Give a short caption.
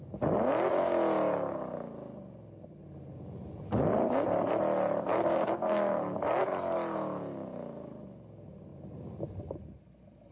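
2011 Chevrolet Camaro SS 6.2-litre V8 with headers and a full header-back exhaust, idling steadily.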